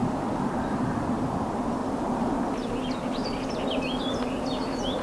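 A small songbird singing a rapid run of short, quick chirps that starts about halfway through, over a steady outdoor background hiss with a faint low hum.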